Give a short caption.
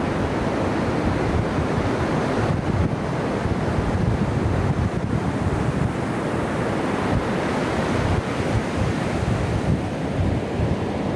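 Ocean surf breaking and washing up the beach: a continuous rush of water that swells and eases as the waves come in.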